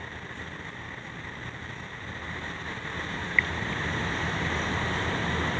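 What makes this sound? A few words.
room noise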